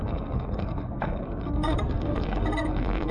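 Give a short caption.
Steady wind on the microphone and road noise from a moving bicycle.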